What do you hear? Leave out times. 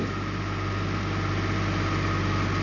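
Komatsu PC50UU mini excavator's engine running steadily, its note shifting several times as the machine is worked on a truck's loading ramp.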